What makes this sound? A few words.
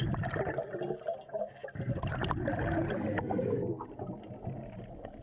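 air bubbles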